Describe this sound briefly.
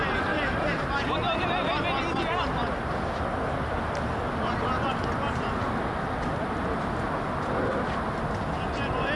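Distant men's voices talking and calling on a field over a steady low rumble.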